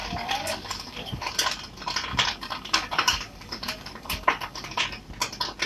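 Egg frying in a non-stick pan, the fat crackling and popping in short irregular ticks, several a second.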